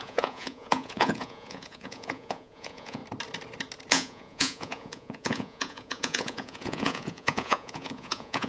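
Irregular clicking and tapping of hard plastic as the catches holding a Samsung washing machine's circuit-board housing are pressed in and released and the housing is worked loose, with two sharper clicks a little after three and a half seconds in.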